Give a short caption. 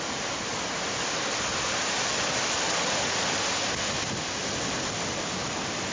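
Sea surf washing onto the shore and against the rocks, a steady rushing noise, with wind buffeting the microphone.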